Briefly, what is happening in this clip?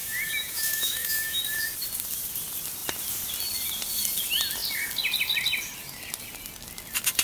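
Small birds chirping and trilling in repeated short phrases, with scattered clicks over a steady hiss.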